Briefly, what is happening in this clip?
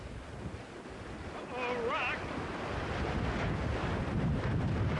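Whitewater rushing and splashing past a canoe's bow, with wind buffeting the microphone.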